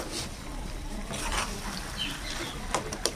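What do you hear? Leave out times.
Metal spoon and spatula scraping and clinking against a plate and a frying pan as mashed potato is stirred, in irregular clicks and scrapes over a frying sizzle.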